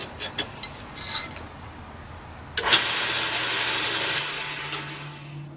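Small wood lathe switched on with a sharp click about two and a half seconds in, then running with a steady whir as the mandrel spins the squared cocobolo pen blanks, with no tool cutting yet. The whir drops away near the end as the lathe is switched off, leaving a brief low hum.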